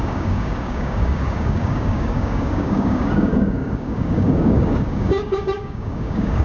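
Steady rush of heavy rain and floodwater running over a street, with a short car horn toot about five and a half seconds in.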